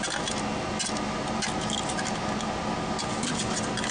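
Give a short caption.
Cordless drill-driver running in short bursts.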